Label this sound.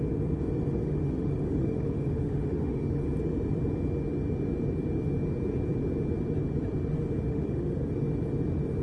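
airplane cabin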